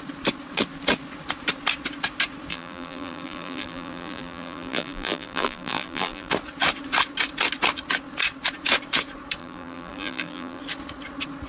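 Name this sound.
shovel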